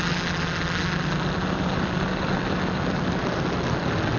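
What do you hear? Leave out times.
Model airplane's motor and propeller running steadily at cruise, heard from a camera mounted on the plane itself, with a steady hum under rushing wind noise.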